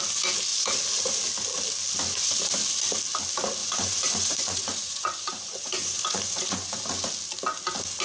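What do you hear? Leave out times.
Diced onions sizzling in hot oil in a metal pot.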